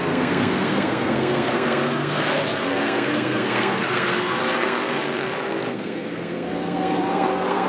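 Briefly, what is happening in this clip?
Engines of a pack of modified stock cars racing around an oval, many engine notes rising and falling as the cars pass.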